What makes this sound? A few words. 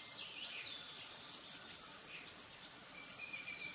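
blowtorch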